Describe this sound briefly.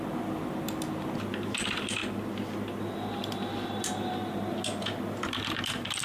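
Fast typing on a backlit computer keyboard. A few scattered key clicks come first.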